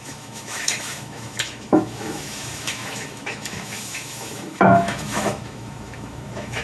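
Paper napkin rubbing and rustling as hands are wiped, with scattered light clicks and knocks on a plate and wooden table. The loudest is one sharp thump about four and a half seconds in.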